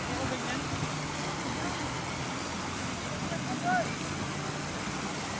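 Steady rushing noise of surf and wind on a beach, even in level throughout, with faint distant voices now and then.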